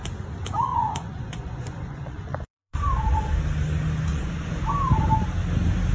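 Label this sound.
dove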